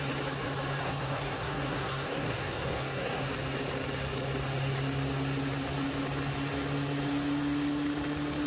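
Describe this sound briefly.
Suzuki Bandit 600 inline-four engine running steadily at road speed, under heavy wind rush on the microphone.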